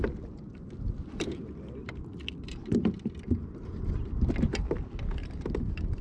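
Irregular clicks, knocks and rattles of fishing gear and fittings being handled on a plastic kayak, over a steady low rumble; the loudest cluster of knocks comes about two and a half seconds in.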